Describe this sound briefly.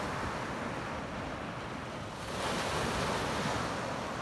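Small waves breaking and washing up a sand-and-gravel beach.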